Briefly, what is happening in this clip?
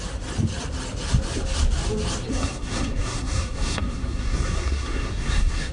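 Paint roller rolling topcoat onto a boat hull.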